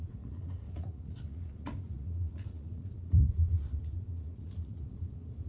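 Scattered light clicks and taps from a smartphone box and small items being handled on carpet, with one dull thump about three and a half seconds in.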